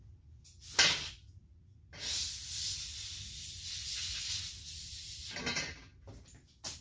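Compressed air from an air-hose blow gun, blowing dirt out of chainsaw parts: a short blast about half a second in, a longer steady hiss of about three and a half seconds, and a brief blast near the end.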